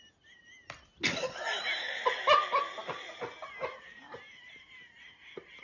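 A person laughing hard in quick bursts starting about a second in, tailing off to a few short chuckles near the end.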